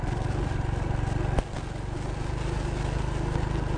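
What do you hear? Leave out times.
Small motorcycle engine running steadily while riding.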